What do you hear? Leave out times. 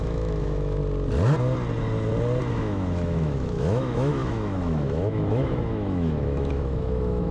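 Snowmobile engine revving up and down over and over as the rider works the throttle through deep powder.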